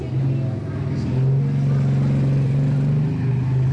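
A motor engine running with a steady low drone, growing louder about one and a half seconds in.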